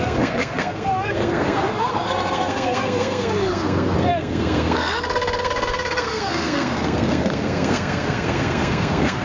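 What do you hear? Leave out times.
A crowd of motorcycles and ATVs idling and revving close by, several engines rising and falling in pitch over one another, with voices calling out among them.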